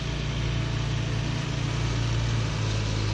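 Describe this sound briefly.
Diesel engine of a heavy vehicle running steadily.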